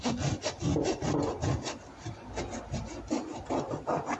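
A bread knife sawing back and forth through the crust of a warm, soft brioche loaf on a wooden board. It makes faint, quick, repeated rasping strokes.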